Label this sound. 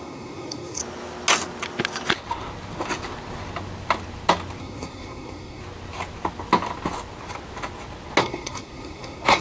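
instrument cluster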